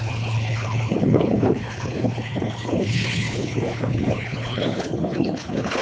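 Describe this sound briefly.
A vehicle engine running steadily on the move, under rough wind and road noise.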